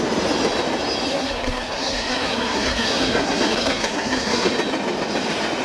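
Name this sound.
freight train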